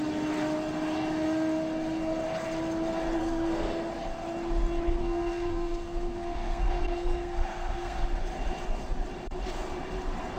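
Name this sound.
aircraft engine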